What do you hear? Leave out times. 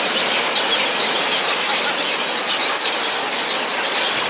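Many faint, quick high chirps of small birds over a steady rushing background noise.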